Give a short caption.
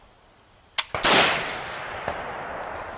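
Armalite AR-180 rifle in 5.56×45 mm fired in slow single shots.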